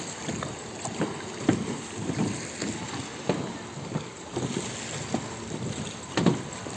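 Footsteps on wooden boardwalk planks, about two steps a second, over a steady rush of wind on the microphone and lake water.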